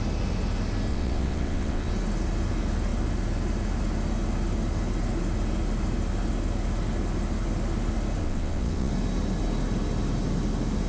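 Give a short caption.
Helicopter's rotor and engine running steadily in flight, heard from inside the cabin: a loud, even drone with a strong low throb.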